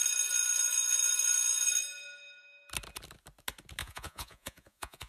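School bell ringing: a steady electric ring that stops about two seconds in and dies away. From about two and a half seconds in comes a quick, irregular run of clicks and knocks.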